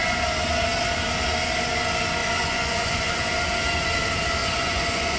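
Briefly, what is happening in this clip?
Small quadcopter's 1306 brushless motors and three-inch tri-blade propellers whining steadily in a hover.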